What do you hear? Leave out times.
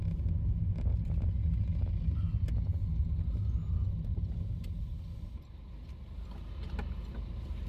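Car interior road noise: a steady low rumble of tyres and engine while driving over cobbled paving.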